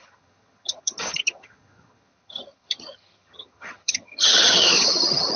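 A few scattered faint clicks, then a louder burst of hissing, rustling noise starting about four seconds in and fading away over almost two seconds.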